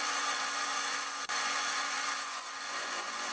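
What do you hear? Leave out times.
Wood lathe spinning a pine block while a turning tool cuts inside its recess: a steady hissing scrape with a faint steady hum underneath.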